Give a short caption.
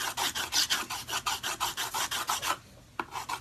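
Colored pencil shading rapidly back and forth on paper.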